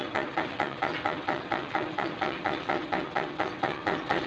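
Belt-driven beaten-rice (chura) mill machinery running: an even, fast knocking at several strokes a second over a steady hum.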